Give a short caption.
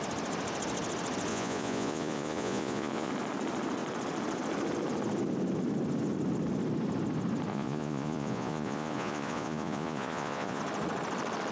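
Helicopter running steadily, heard from on board.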